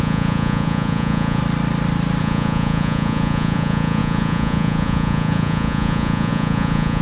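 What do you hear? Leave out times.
Pressure-washer engine running steadily, with the hiss of the high-pressure spray on the truck cab.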